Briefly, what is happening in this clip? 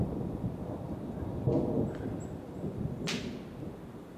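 Thunder rumbling.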